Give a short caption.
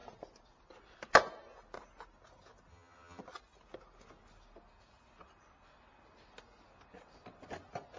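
Plastic inner fender liner in a car's wheel well being flexed and pulled free by hand.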